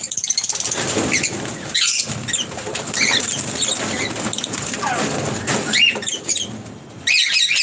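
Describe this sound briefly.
A flock of aviary lovebirds chirping and twittering with many short, high calls, with bursts of wing flapping as birds fly on and off a perch.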